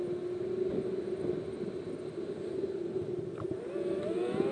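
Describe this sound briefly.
A car being driven, heard from inside the cabin: a steady drone of engine and tyre noise.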